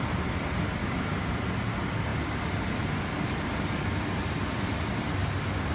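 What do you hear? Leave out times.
1300 mm-wide cotton waste recycling line running: its openers, cleaners and carding rolls make a loud, steady machine noise with a faint steady whine.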